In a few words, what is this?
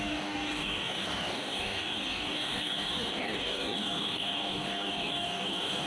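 table motor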